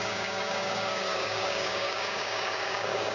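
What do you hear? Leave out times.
Unmanned remote-controlled crop-spraying helicopter in flight: its small engine and rotor make a steady drone whose pitch drifts up and down as it manoeuvres.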